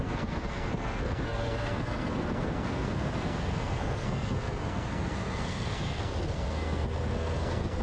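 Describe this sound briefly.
Two-stroke kart engine running hard on track, its pitch climbing and dropping again and again as the kart accelerates out of corners and lifts into them.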